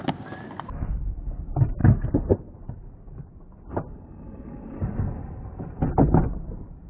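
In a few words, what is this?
skateboard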